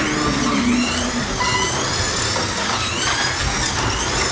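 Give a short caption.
1/24 scale Ford GT40 slot car's small electric motor whining round the track on silicone tires, the whine rising and falling in pitch as it speeds down the straights and slows for the corners. A few short beeps are heard along with it.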